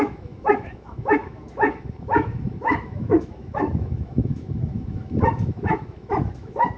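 A dog barking steadily, about two barks a second, with a short pause midway before it starts up again.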